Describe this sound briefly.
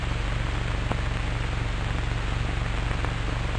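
Steady hiss with a low hum: the background noise of an old cine film soundtrack, with nothing else on it.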